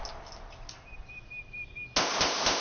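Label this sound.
pistol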